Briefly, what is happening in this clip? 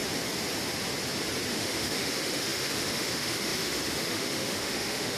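Steady rushing of a fast-flowing muddy river, an even wash of water noise that does not let up.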